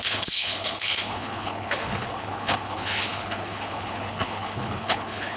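A spring-loaded metal automatic wire stripper being handled and worked, its jaws and pivots clicking and creaking. A quick cluster of sharp clicks comes in the first second, then a few softer clicks, over a low steady hum.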